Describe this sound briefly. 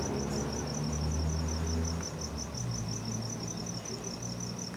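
Crickets chirping in a steady, evenly pulsed high trill that keeps on without a break, over a low background rumble.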